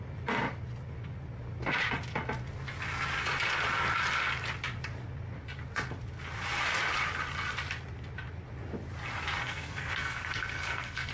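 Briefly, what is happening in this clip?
Dry baked peanuts rattling and sliding on a metal baking tray as they are scooped and stirred, in three rattling spells, after a few sharp clicks, over a low steady hum.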